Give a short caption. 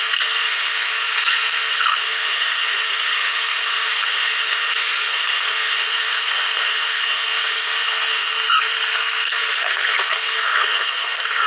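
Home-made bee vacuum running steadily, with scattered sharp clicks as bees are sucked through and rattle down its flexible hose.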